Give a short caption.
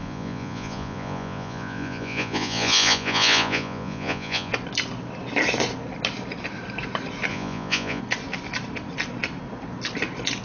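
Spoon and chopsticks clinking and scraping against a bowl during eating, with chewing in between. Scattered sharp clicks run throughout.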